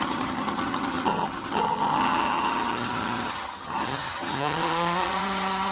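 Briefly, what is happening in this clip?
Makita 335 36 cc two-stroke chainsaw running after a pull-start. It gives a short blip of throttle.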